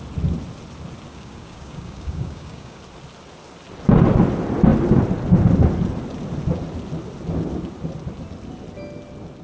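Steady rain falling, then a sudden loud thunderclap about three and a half seconds in that rumbles on for several seconds before fading.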